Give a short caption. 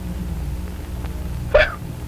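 A puppeteer's wordless character noises for a puppet.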